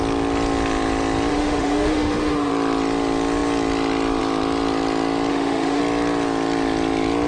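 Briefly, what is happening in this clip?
Snow bike (a dirt bike fitted with a ski-and-track kit) engine running steadily at high revs under load while riding, its pitch wavering slightly with the throttle.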